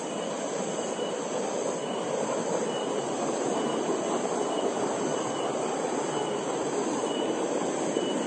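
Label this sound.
stream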